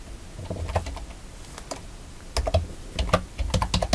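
Computer keyboard typing: a run of quiet key clicks, sparse at first and coming quicker and closer together in the second half.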